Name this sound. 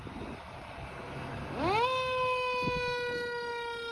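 fire truck siren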